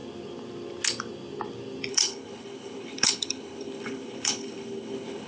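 Close-miked ASMR mouth sounds: five sharp, wet mouth clicks about a second apart.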